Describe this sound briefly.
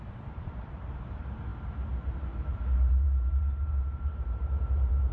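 SBB RABDe 500 (ICN) tilting electric train approaching.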